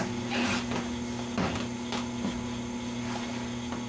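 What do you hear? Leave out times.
Vintage Admiral 20X11 tube television being switched off.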